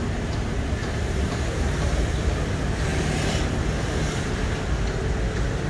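Road traffic: a steady low rumble of cars, with a brief rise in hiss about three seconds in.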